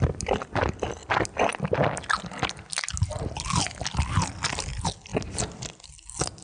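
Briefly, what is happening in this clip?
Close-miked chewing of a glazed rice cake and sausage skewer dipped in white sauce: dense crunching and wet, sticky mouth sounds.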